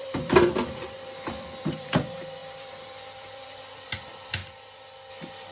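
Air fryer basket pushed into its housing: a clatter of hard plastic knocks in the first second, two more knocks around two seconds in, then two sharp clicks about four seconds in. A faint steady hum runs underneath.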